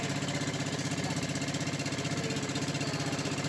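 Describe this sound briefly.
Outrigger boat's engine running steadily, with a fast, even chugging pulse.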